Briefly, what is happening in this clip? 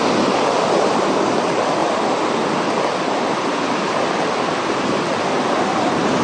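Ocean surf breaking and washing up on a beach: a steady rush of waves that swells and eases a couple of times.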